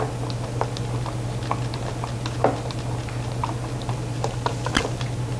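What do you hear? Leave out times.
Hand screwdriver driving small screws into a smart lock's metal mounting plate: faint scrapes and ticks with a few sharp clicks.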